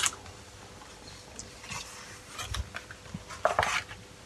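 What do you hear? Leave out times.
Pages of a hardback picture book being turned by hand: quiet.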